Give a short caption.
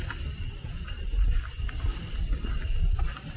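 Night insects singing in a continuous chorus at two steady high pitches. Occasional soft clicks and low thumps sound underneath.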